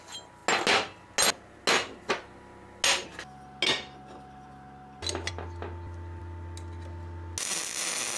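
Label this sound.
drill press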